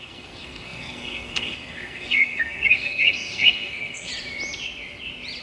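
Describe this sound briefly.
Small birds chirping in quick, repeated, arching high notes over a faint steady background hiss.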